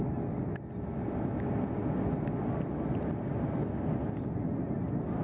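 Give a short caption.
Airbus A330's jet engines heard from inside the passenger cabin during the climb after takeoff: a steady, loud rumble with a faint steady whine above it.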